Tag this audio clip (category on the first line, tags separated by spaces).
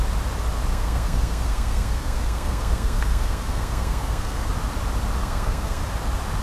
Soundscapes > Nature
phenological-recording meadow natural-soundscape raspberry-pi nature soundscape alice-holt-forest